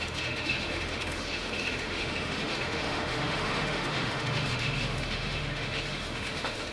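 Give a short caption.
Old gear oil pouring in a steady stream from the transfer case drain hole into a metal basin, with a few sharp clicks.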